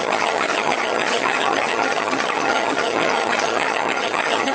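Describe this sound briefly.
1910 Hornsby 2 hp hot bulb engine running: a steady, dense mechanical clatter of fast ticks over a hiss.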